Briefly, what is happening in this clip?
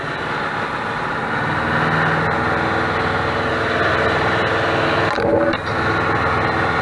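Piston engine and propeller of a single-engine light aircraft running steadily, heard inside the cockpit.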